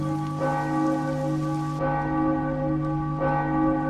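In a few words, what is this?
bell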